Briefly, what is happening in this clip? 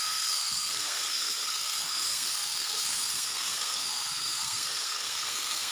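Electric angle grinder with a sanding disc running at full speed against wood, a steady high-pitched whine over a loud hiss of abrasive on timber.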